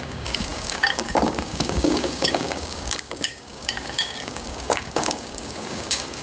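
Ramen broth simmering with a steady hiss in a large electric pan, with scattered light clicks and taps as dry noodle blocks and sliced rice cakes are dropped in.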